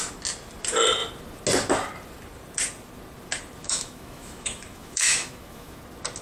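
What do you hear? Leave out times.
King crab leg shell being cracked and snapped apart by hand: a string of about a dozen sharp, irregularly spaced cracks and crunches.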